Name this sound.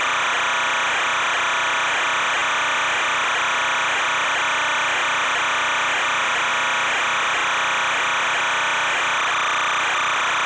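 background noise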